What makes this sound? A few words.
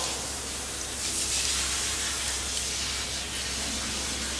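macaw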